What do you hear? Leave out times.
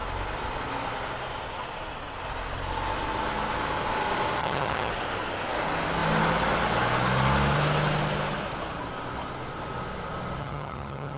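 Heavy diesel truck engine of a Kenworth prime mover hauling a fuel tanker road train, running under load as it pulls through and past, with tyre and trailer noise.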